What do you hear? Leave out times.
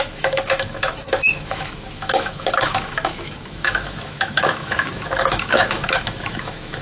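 Irregular small clicks, taps and rustles of a metal cutting die, cardstock and plastic cutting plates being handled on a craft mat.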